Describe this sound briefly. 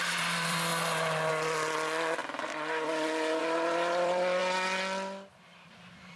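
Rally car engines driven hard through tarmac corners in a run of short clips, the pitch climbing and dropping with gear changes and lifts off the throttle. The last clip, an R5-class rally car approaching, is the loudest.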